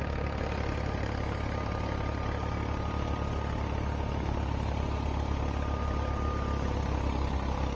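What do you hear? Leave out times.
New Holland Fiat 480 tractor's diesel engine running steadily at constant speed, driving a wheat thresher.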